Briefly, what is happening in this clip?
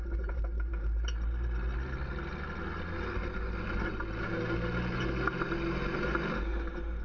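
Exhaust of a 1992 Toyota Land Cruiser HDJ80's 4.2-litre turbo-diesel straight-six, running through a 2.25-inch exhaust while the truck drives along.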